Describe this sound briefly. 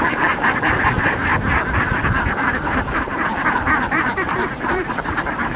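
A large flock of domestic ducks quacking all together, a dense unbroken chatter of overlapping calls.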